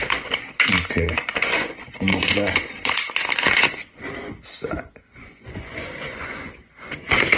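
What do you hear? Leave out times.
A flavour-pod packet being handled, crinkled and torn open by hand: a run of crackling rustles and small tearing sounds.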